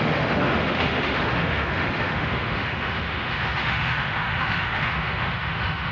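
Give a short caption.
A train rolling past.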